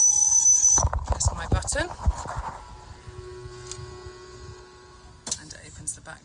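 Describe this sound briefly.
Rustling and knocks of the phone being handled while moving about the van.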